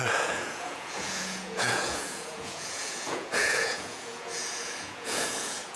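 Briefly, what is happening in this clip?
A man breathing hard after a strenuous set of dumbbell curls.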